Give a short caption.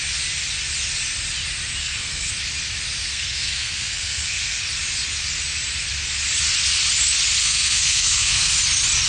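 A huge flock of European starlings chattering and calling all at once as a dense, continuous din, over a low wind rumble on the microphone.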